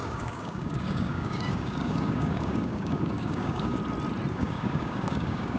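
Boat engine running at low speed while the boat moves slowly through the water, with a steady rumble that grows louder about half a second in.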